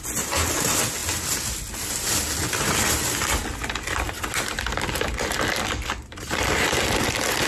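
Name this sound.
plastic bag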